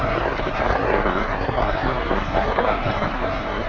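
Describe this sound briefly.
Steady rain falling on wet paving.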